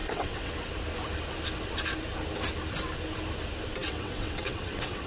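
Slotted spatula scraping and tapping against a nonstick wok as stir-fried water spinach is tossed: quiet, irregular clicks and scrapes over a faint steady hiss.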